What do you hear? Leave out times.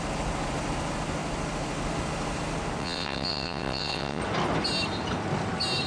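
Road train's diesel engine running with a steady low drone as the truck rolls slowly past.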